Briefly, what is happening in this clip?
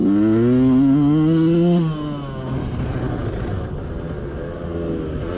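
Dirt bike engine running hard on a dirt track, heard from on the bike. Its pitch climbs and falls again and again.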